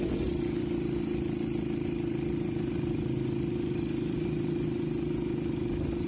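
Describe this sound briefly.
Motorcycle engine of a tricycle running steadily under way, heard from the sidecar.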